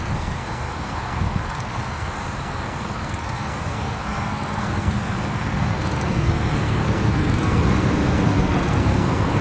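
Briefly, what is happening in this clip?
Lakeshore ambience.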